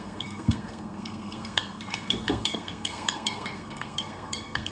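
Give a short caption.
Drinking glass knocking and clinking against a tabletop, with faint liquid sounds of drinking a thick homemade kefir yogurt.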